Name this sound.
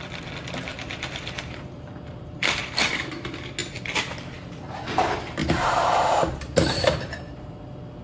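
cocktail shaker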